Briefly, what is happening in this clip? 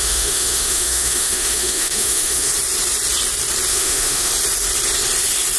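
Banana halves sizzling steadily as they fry in hot oil in a nonstick frying pan.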